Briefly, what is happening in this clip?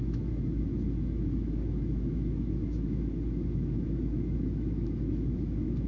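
Steady low rumble inside the cabin of a Boeing 737-800: its two CFM56-7B turbofan engines and the airflow over the fuselage.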